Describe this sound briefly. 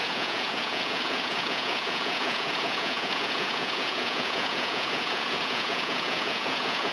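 Automatic through-hole component insertion machine for PCB assembly running: a steady, even machine noise that holds without a break and without a clear beat.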